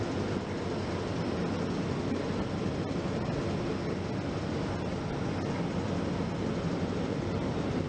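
Class 18E electric locomotive standing with its cooling blowers running, a loud steady whir.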